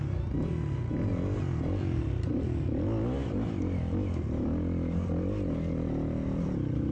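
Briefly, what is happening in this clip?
Dirt bike engine climbing a rocky trail, its revs rising and falling over and over as the throttle is worked, with scattered knocks and clatter from the bike bouncing over stones.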